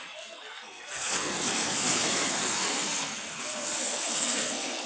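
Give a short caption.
Sea surf washing in over a pebbly shore, foam hissing and fizzing, in about four surges that each swell and fade.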